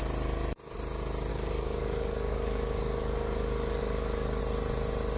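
A boat's engine running steadily at an even idle-like speed. The sound cuts out for a moment about half a second in, then returns.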